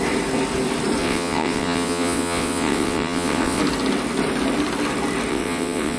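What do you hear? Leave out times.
HO-scale model freight train rolling steadily along the track, its long string of cars making a continuous rolling rumble with faint, regular clicking.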